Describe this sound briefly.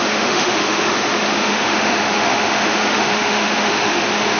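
Nilgiri Mountain Railway X-class steam locomotive 37398 standing with steam hissing steadily, over a constant low hum.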